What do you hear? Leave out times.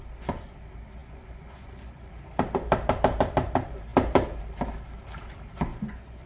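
Plastic meat chopper knocking and scraping in a skillet as ground beef and sausage are broken up while browning, irregular taps throughout.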